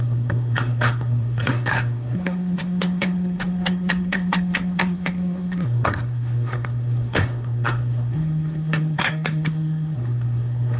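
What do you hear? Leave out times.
Kitchen knife chopping onion and garlic on a cutting board: scattered sharp taps.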